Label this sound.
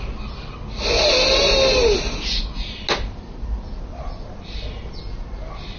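breath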